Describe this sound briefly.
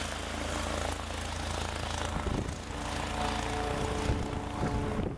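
Single-engine propeller airplane's piston engine running at taxi power as the plane rolls past and away.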